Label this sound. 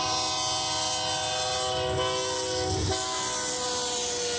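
train horn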